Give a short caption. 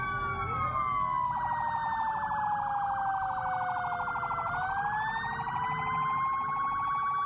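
Several fire truck sirens wailing at once, their pitches rising and falling out of step with each other.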